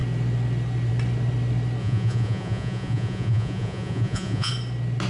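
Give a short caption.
Dry cornmeal and flour poured from a bowl into a blender jar over a steady low hum, the blender switched off.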